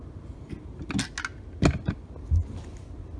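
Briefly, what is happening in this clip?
Close handling noises.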